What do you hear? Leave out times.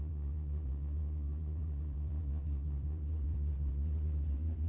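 Boat engine running steadily underway, a loud, even low drone, with the rushing wash of the wake and wind behind it.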